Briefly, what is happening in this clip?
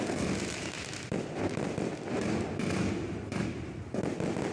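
Aerial fireworks bursting overhead.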